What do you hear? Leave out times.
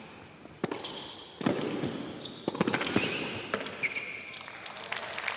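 Tennis rally on an indoor hard court.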